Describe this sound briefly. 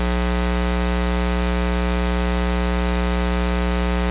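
Steady electrical mains hum with a stack of buzzy overtones and faint hiss, unchanging throughout.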